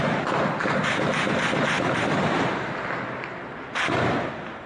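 A rapid series of sharp bangs, about three a second, fading over a few seconds, then a single louder bang about four seconds in with a trailing decay.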